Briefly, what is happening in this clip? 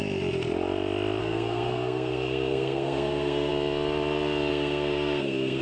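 Dirt bike engine running under way along a trail.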